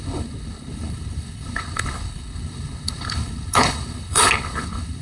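A hand squishing a wet wheat-flour and jaggery batter in a glass bowl, giving faint soft squelching. About four seconds in come two sharp knocks half a second apart, the second louder.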